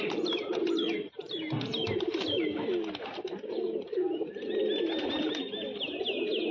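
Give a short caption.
A flock of domestic pigeons cooing continuously, many overlapping low coos.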